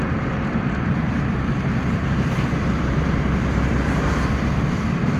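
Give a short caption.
A pickup truck's engine running hard while its rear wheel spins in mud. After a sudden cut there is quieter road noise inside a moving car on a wet road.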